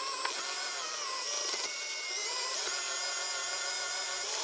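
Capo Cub 1/18-scale all-metal RC crawler's electric motor and metal two-speed transmission running quietly, a thin gear whine that rises and falls in pitch as the throttle changes.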